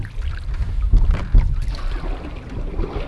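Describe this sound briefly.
Canoe paddling.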